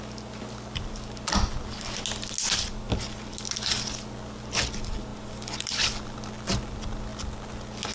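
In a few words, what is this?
slime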